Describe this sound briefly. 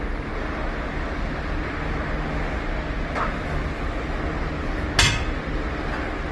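Scattered metal clanks and knocks from an aluminium bar and tools being handled on a truck trailer's floor.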